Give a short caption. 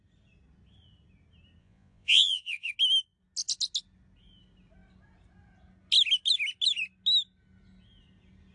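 Orange-headed thrush singing.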